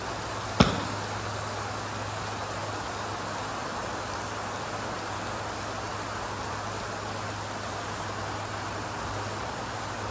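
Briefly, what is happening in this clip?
Steady rain falling, with a low hum underneath.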